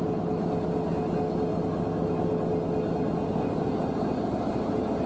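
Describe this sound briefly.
Diesel-electric locomotive running steadily, heard up close beside its bogies, with a steady hum.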